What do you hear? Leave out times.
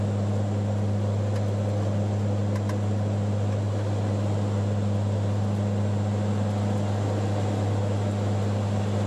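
Cabin drone on the flight deck of a Bombardier Dash 8 Q400 in flight. Its Pratt & Whitney PW150A turboprops and six-bladed propellers give a steady low hum with a strong even tone, under a constant hiss.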